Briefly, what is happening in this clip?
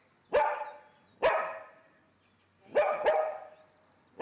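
Lagotto Romagnolo barking at a cat.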